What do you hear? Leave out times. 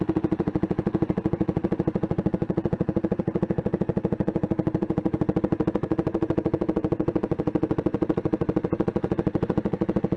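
CFMoto 300SS's single-cylinder engine idling steadily through an aftermarket slip-on exhaust, an even, rapid pulse that holds its pitch throughout.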